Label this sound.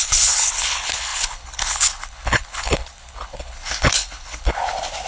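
book page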